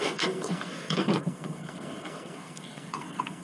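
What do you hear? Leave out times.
Irregular clicks and light knocks of hand tools against a computer's metal and plastic parts while it is being worked apart.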